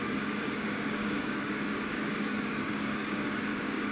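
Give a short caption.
Mechanical ventilation (VMC) extractor unit running at its high speed, its turbine spinning fast: a steady rush of drawn-in air over a steady low motor hum.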